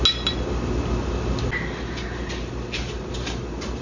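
Metal spoon clinking against a small glass bowl a couple of times, scooping a piece of eggshell out of a cracked egg, followed by a few faint clicks and knocks over a steady low hum.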